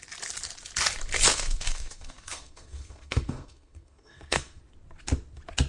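Foil trading-card pack wrapper crinkling as it is handled, loudest about half a second in, followed by several sharp clicks of football cards being flipped and slid over one another.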